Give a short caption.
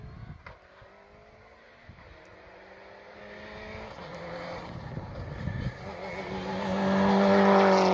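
Rally car approaching at speed and passing close.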